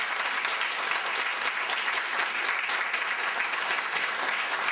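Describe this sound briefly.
Sustained applause from a roomful of seated people clapping.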